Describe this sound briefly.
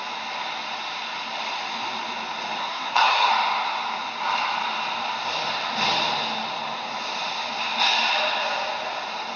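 Ice hockey skate blades scraping the ice.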